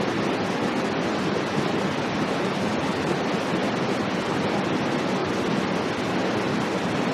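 Steady rushing of a stream, an even water noise that does not change.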